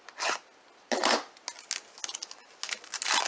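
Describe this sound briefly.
Wrapper being torn and crinkled off a 1994 Flair baseball card pack, a small cardboard pack box.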